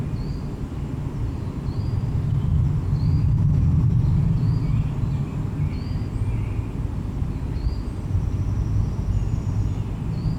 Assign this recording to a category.
Soundscapes > Nature